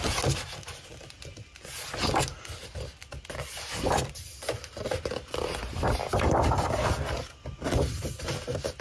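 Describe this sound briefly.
Glossy pages of a hardback photo book being turned and smoothed flat by hand.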